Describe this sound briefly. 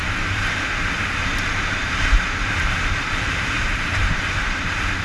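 Wind rushing over a helmet-mounted camera on a downhill mountain bike at speed, with the irregular rumble of the tyres on dry, loose gravel.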